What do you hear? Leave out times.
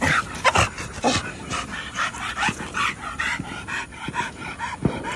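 A dog whining and yipping in short, quick bursts, with panting between them.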